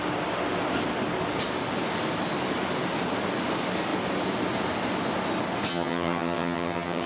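Automatic shrink-wrapping machine running with a steady mechanical noise and a faint high whine. A few short sharp sounds come through, about two seconds in, about six seconds in and near the end.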